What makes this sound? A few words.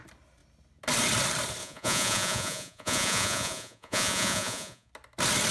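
food processor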